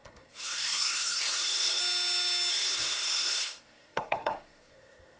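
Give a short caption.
Cordless drill drilling into small pieces of eastern red cedar in four runs.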